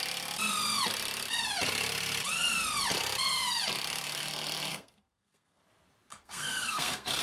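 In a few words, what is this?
cordless drill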